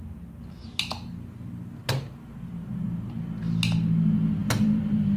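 About five sharp clicks and taps of tools on a TV circuit board while an electrolytic capacitor is being desoldered, over a low hum that grows louder about halfway through.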